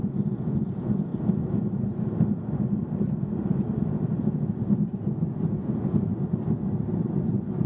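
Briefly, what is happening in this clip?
Airliner cabin noise in flight, heard at a window seat over the wing: the steady drone of the jet engines and rushing air, strongest in the low range and unchanging throughout.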